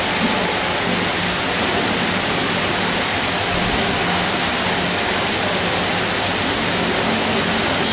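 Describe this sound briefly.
Steady hiss of room background noise with a low electrical hum, broken a few times by brief, faint voices.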